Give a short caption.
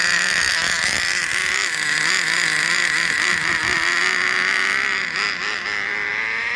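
Small nitro glow engine of a Traxxas Nitro 4-Tec RC car screaming at high revs during a three-quarter-throttle speed run.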